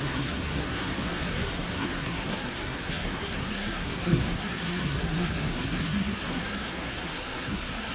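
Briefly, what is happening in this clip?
Thunder over steady rain.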